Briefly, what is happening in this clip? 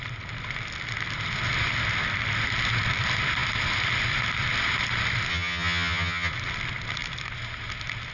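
Skis hissing and swishing through deep powder snow on a fast descent.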